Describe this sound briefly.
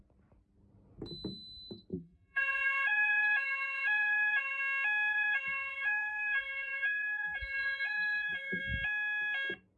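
Fire alarm sounder on an Apollo AlarmSense system going into alarm: a short high beep.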